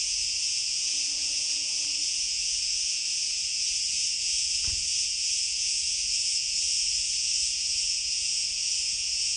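Steady chorus of cicadas, a shrill continuous buzz holding level throughout, with one faint knock about halfway through.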